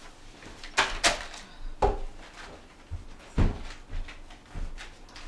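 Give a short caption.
Household handling noise: knocks, thumps and short rustling scrapes as things are picked up from a coffee table and gathered up, with footsteps.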